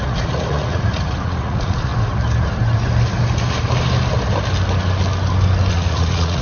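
HG P407 1/10 scale RC crawler driving over dry fallen leaves: faint crunching and rustling of leaves under its tyres over a low steady rumble.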